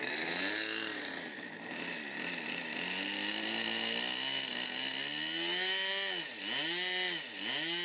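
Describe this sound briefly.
Seagull 40 RC model plane's small two-stroke glow engine idling on the ground.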